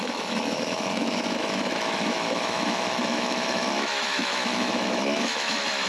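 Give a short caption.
2001 Yamaha 5 hp two-stroke outboard motor running steadily in a test tank.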